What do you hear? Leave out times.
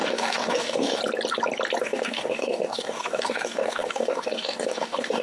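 Running water splashing over hair at a head-spa wash basin.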